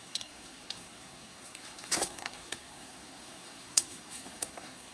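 A handful of short metallic clicks and clinks from a stand fan motor's aluminium end cap and its new bushing being handled and pressed into place by hand, with one sharper click about three and a half seconds in.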